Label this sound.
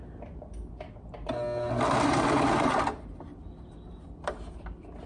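sewing machine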